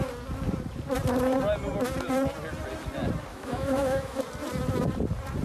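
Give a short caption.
Honeybees buzzing in the air around open hives, a wavering hum that swells and fades as individual bees fly close.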